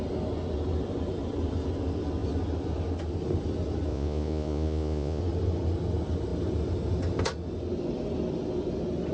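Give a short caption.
Steady low rumble of a moving vehicle.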